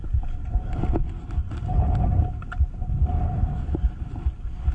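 Wind buffeting the microphone in an uneven rumble, over a steady distant drone that swells and fades, with a few light clicks.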